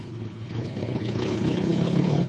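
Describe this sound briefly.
Benelli 302S motorcycle's parallel-twin engine running as the bike rides toward the camera.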